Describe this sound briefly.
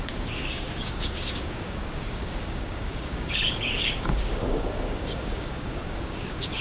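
Wild budgerigars giving short, scattered chirps.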